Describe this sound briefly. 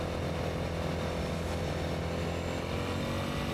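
ATV engine running under way at a steady speed.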